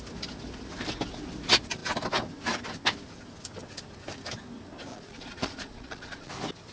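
Handling noise of a small plastic device being put back together: clicks and knocks as the plastic housing halves and stiff wire coils are moved and set down on a wooden table, busiest about one and a half to two and a half seconds in.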